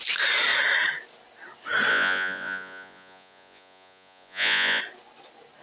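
A person breathing close to a microphone: three breaths, each under a second, spaced a couple of seconds apart, with a faint click just before the first.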